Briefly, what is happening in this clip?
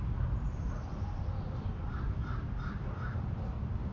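Birds calling.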